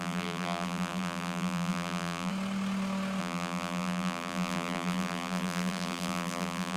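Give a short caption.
Backhoe engine running steadily at one constant pitch.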